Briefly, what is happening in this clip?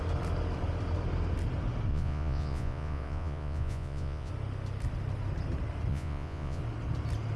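Motorcycle engine running steadily under way, with road and wind noise and scattered short knocks.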